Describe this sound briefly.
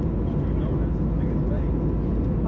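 Steady, deep cabin noise of an Airbus A320neo in flight: the even drone of its CFM LEAP-1A turbofans and the rush of air over the fuselage, unchanging in level.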